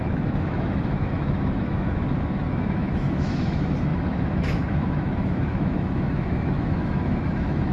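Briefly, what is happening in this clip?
Grimaldi ferry Catalina's diesel engines and funnel exhaust running steadily at berth, a deep even rumble heard on the open deck. A faint repeated beeping comes and goes behind it.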